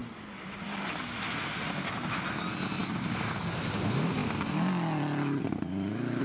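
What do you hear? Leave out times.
Historic rally cars on a gravel stage, their engines revving hard. The pitch climbs and drops over and over as they shift gears and lift for corners, over a constant noisy hiss.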